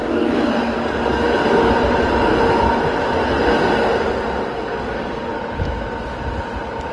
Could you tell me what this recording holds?
Soundscapes > Urban
Tram passing Recording 34
Tram, Rail, Train